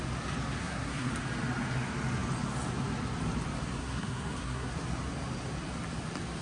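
City street traffic: a motor vehicle running close by with a low engine hum, loudest through the middle and easing off near the end, over a steady bed of road noise.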